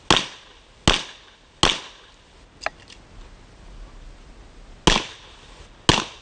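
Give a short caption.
Springfield XD(M) 5.25 pistol fired about twenty times through an IPSC course of fire: quick pairs and short strings of shots.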